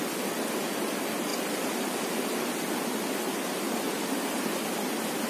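Swift river rapids rushing over rocks, a steady, unbroken rush of water.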